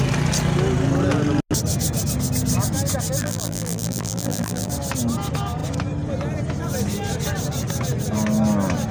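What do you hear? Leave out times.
A hand saw blade cutting through a cow's horn in fast, regular back-and-forth strokes, a dry rasping sound.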